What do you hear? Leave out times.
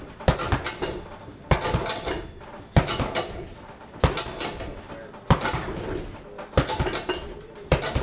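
Gloved punches landing on a heavy bag hung from a free-standing frame.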